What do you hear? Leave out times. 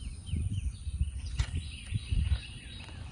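A wooden beehive box being slid back off its bottom board.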